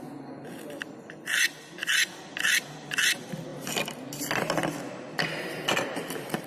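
Four quick, loud scraping strokes on plywood about half a second apart, then a run of clicks and scrapes as small plywood pieces are shifted and set down on a wooden bench.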